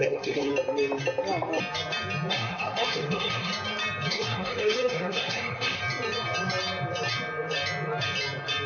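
Aarti bells ringing rapidly and continuously, strike after strike with the metal tones hanging on, over chanted aarti singing. The sound drops out for a split second near the end.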